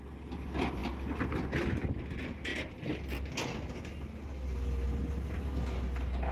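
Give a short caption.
Diesel engines of a tracked excavator and dump truck running steadily under load.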